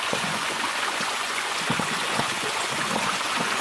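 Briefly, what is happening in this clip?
Hot iron bloom hissing and steaming where it sits in shallow running water.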